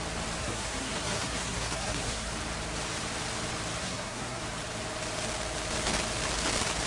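A steady single-pitched test tone from a Galaxy DX-979 CB radio's built-in test-tone circuit, heard over a steady hiss and low hum while it modulates the transmitter. The tone is being used to set the AM modulation to 100%.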